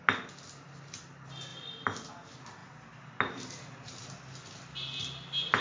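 Stone pestle pounding roasted peanuts in a stone mortar: four sharp, irregularly spaced strikes, crushing the nuts coarsely, over a steady low hum.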